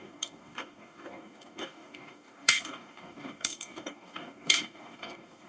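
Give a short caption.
Hotpoint front-loading washing machine drum turning a wet, soapy wash load: water sloshing and clothes tumbling, with irregular sharp clicks and knocks.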